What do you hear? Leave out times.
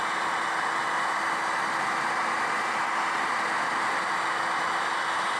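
Electric heat gun blowing hot air.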